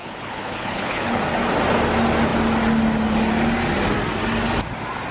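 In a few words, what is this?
traffic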